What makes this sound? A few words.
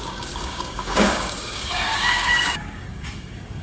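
pouring liquid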